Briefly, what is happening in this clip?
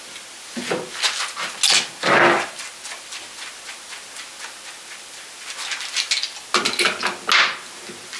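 Scattered knocks and clicks of a Kreg pocket-hole jig and its clamp being handled and set on a pine board.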